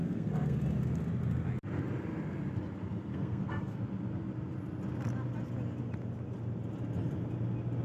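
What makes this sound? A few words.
car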